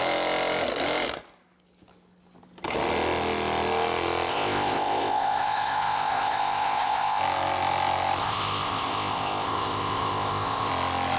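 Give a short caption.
Milwaukee one-handed reciprocating saw with a jigsaw blade cutting through a plastic motorcycle saddlebag lid along a template.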